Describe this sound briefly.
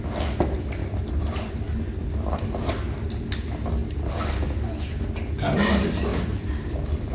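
Hands tossing and squeezing a grated raw-vegetable salad in a stainless steel bowl: soft, wet squishing and rustling. A steady low hum runs underneath.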